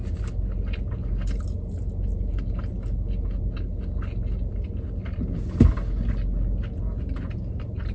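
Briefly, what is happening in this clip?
Close-miked chewing and biting of sushi, with a quick irregular run of small mouth clicks and some crunch.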